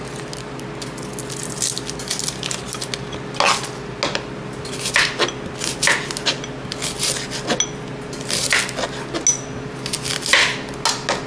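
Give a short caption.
Kitchen knife knocking on a cutting board while shallots are peeled and cut: a few scattered knocks.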